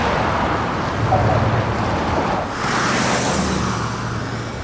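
City traffic ambience: a steady low rumble of engines, with a hiss that swells and fades about three seconds in, like a vehicle passing.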